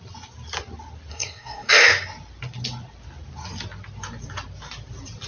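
A woman voices a phonics letter sound once, about one and a half seconds in, as a short breathy burst with no voiced tone. Paper flashcards give faint rustles and light taps around it.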